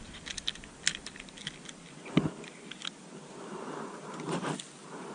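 Light, irregular clicks and rustles from a fishing rod and baitcasting reel being handled, with one louder knock about two seconds in.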